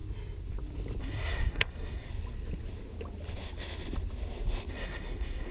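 Wind rumbling on the camera microphone, a steady low noise, with a sharp click about one and a half seconds in and light handling rustles.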